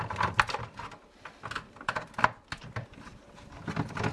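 Light, irregular clicks and taps of hands handling the plastic underside of a Roomba 4000 robot vacuum.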